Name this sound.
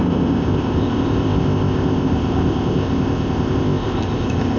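bending jig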